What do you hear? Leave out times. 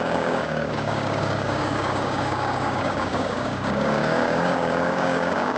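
Side-by-side UTV engines running. Later a UTV's engine pulls along a dirt trail, its pitch rising and falling with the throttle.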